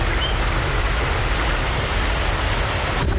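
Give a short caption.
Steady rush of sea water washing along a rocky, seaweed-covered shore.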